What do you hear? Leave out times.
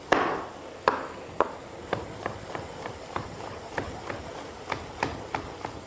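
Chef's knife chopping a green bell pepper on a plastic cutting board.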